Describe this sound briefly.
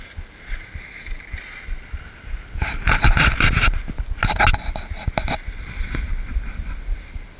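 Wind buffeting a GoPro's microphone on an open snow slope, a gusty low rumble.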